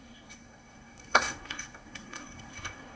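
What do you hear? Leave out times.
African grey parrot making scattered clicks and pops in imitation of bubbles in bath water, some in quick clusters.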